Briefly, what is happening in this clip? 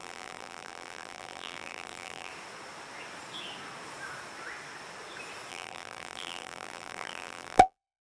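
Forest stream ambience.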